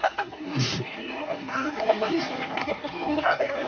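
Excited chatter of a group of men, several voices talking and calling out over one another.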